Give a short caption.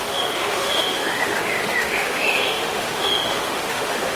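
A stream flowing steadily, with birds chirping now and then over the rush of the water.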